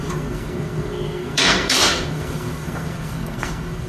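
Two sharp knocks in quick succession, about a third of a second apart, over a steady low hum.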